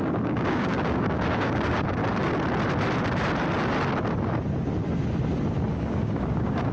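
Loud, steady wind buffeting the microphone, with a heavy low rumble.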